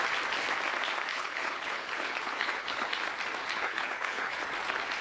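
A small audience applauding: many hands clapping steadily.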